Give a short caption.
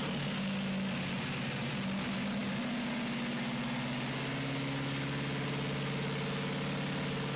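Twin-turbo LS2 V8 running hard on a chassis dyno, very loud. Its revs surge up and down unevenly as the rear wheels break loose and spin on the rollers.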